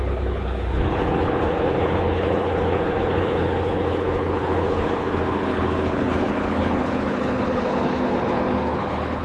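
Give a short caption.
Off-road trial truck engine revving, its pitch climbing and falling several times.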